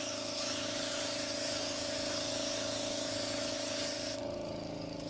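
Dual-action airbrush hissing steadily as it sprays a light coat of paint, with a steady hum beneath. The hiss stops for about a second near the end, then starts again.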